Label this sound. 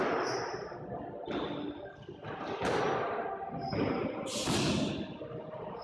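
pad strikes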